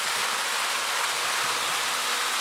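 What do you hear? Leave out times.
Accurascale OO-gauge Class 55 Deltic model locomotive and its coaches running at full speed: a steady rushing of wheels on the rails with a faint motor hum. The sound is even and constant, with no juddering or surging, the sign of a decoder with its back-EMF settings tuned.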